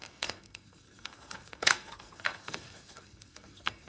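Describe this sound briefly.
Excess heat transfer vinyl being peeled off its clear plastic carrier sheet during weeding: irregular crinkling and crackling of the thin vinyl and sheet.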